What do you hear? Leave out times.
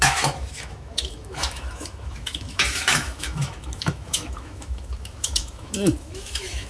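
Metal spoons clinking and scraping against a large metal tray of soupy bamboo-shoot curry as several people eat, in many short irregular clicks.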